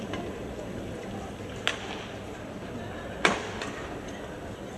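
Three sharp hits about a second and a half apart, badminton rackets striking a shuttlecock, ringing briefly in a large hall over a low background murmur of voices.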